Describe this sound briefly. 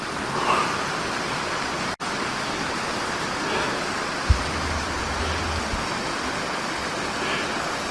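Small mountain creek rushing over rocks and spilling down low cascades: a steady rush of water.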